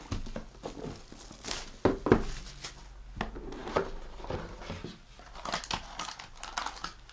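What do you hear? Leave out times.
Foil wrapper of a trading-card pack being torn open and crinkled by hand, amid irregular rustles and light taps of cardboard and cards being handled.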